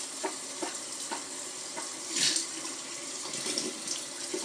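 Water running steadily from a tap, with a few soft clicks and one short harsh burst of noise about two and a half seconds in.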